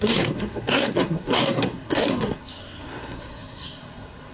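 Socket ratchet wrench on an extension clicking through four strokes about two-thirds of a second apart as it runs a nut onto a bolt. The clicking stops about two and a half seconds in.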